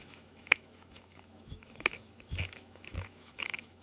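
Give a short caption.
Cat chewing and biting on the bristles of a rubber grooming brush: an uneven run of short, crunchy gnawing sounds.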